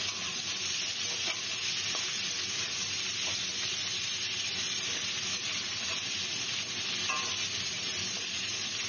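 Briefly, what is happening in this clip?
Potato wedges frying in hot oil in a metal kadai, sizzling steadily, with a metal spatula scraping and turning them around the pan at times.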